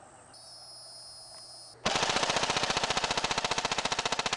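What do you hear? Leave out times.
Echo 1 M4A1 electric airsoft rifle firing on full auto: the rapid even clatter of its gearbox cycling. There is a short burst, a lull.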